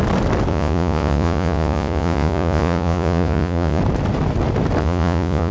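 Strong wind buffeting the camera microphone: a loud, steady, rumbling rush of noise.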